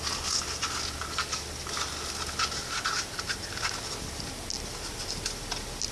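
Blue-and-gold macaw gnawing at a toy held in its foot: faint, irregular clicks and scratchy crunches from its beak.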